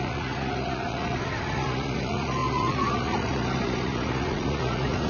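Swaraj 744 tractor's three-cylinder diesel engine running steadily at close range, growing slightly louder toward the end.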